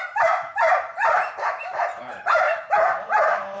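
Belgian Malinois barking on the "bark" command: a steady run of short, sharp barks, about two or three a second.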